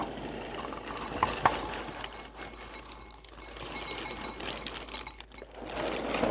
Sound effects > Objects / House appliances
Pouring cereal into bowl.